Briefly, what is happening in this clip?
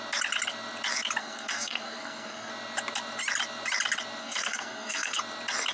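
A woman with cystic fibrosis coughing in repeated fits of short, harsh coughs during airway-clearance treatment, wearing an oscillating chest vest and breathing from a hypertonic saline nebulizer. The Vest machine's rapid pulsing runs underneath the coughs.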